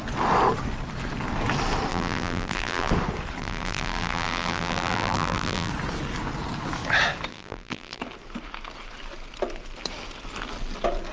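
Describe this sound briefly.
Propain Spindrift mountain bike running down a rooty dirt trail: tyres rolling and skidding over dirt and roots, with knocks and rattles from the bike over bumps and wind rushing over the camera microphone.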